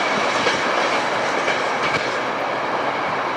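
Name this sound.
freight train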